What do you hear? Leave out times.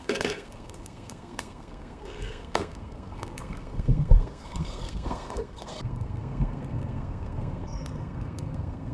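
Steel cooking utensils clinking and knocking as a perforated skimmer ladle scoops soaked grains from a steel pot and the pot is tipped into a karahi of broth. Scattered sharp clinks.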